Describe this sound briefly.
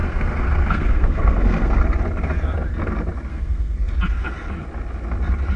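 Luge cart rolling fast down a concrete track: a steady rumble of its wheels on the concrete and wind buffeting the microphone.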